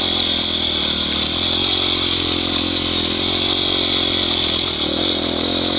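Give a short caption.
Trail motorcycle engine pulling hard up a rough dirt hill, its revs rising and falling with the throttle.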